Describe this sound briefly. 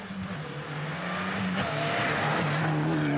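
Rally cars at speed, one after another.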